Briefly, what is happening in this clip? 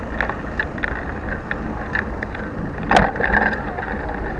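Bicycle riding noise picked up by a handlebar-mounted action camera with no protective housing: a steady rumble of tyres and wind, with sharp knocks and rattles as the bike goes over bumps.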